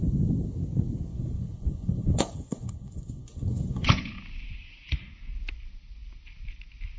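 A bow shot: sharp snaps of the bowstring and arrow, the loudest about three and a half seconds in as the arrow strikes, with an earlier snap and a few fainter clicks. Low rumbling handling noise lies underneath.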